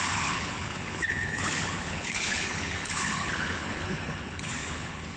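A badminton rally: rackets strike the shuttlecock with a handful of sharp hits, spaced about a second apart. A shoe squeaks on the court floor between about a half and one and a half seconds in.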